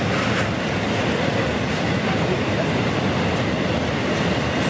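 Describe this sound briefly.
Norfolk Southern intermodal train of flatcars carrying truck trailers rolling past, with continuous wheel-on-rail rumble.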